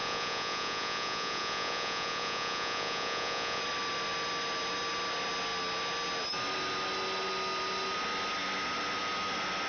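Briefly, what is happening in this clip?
Electric RC glider's brushless motor and propeller running under power, a steady whine heard from the onboard microphone.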